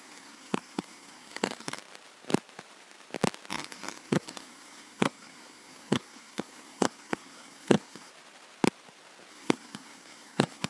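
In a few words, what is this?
audio crackle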